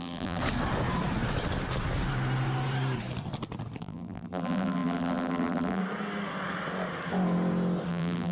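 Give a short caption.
Rally car engines at full throttle on a closed stage, revving hard and stepping up and down in pitch through quick gear changes. The sound comes in several separate passes that start abruptly.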